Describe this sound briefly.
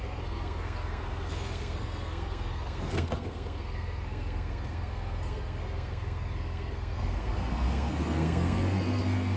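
Diesel engines of a Chiltern Railways multiple-unit train rumbling steadily at the platform.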